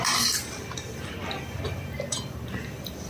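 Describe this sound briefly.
A metal spoon clinking and scraping against a small metal plate as food is scooped up.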